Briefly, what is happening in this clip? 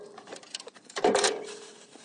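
Metal clinks and clanks as a starter motor and hand tools are handled on the truck's sheet-metal fender.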